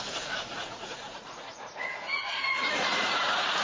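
A rooster crows once, a single drawn-out call about two seconds in. Laughter swells up near the end.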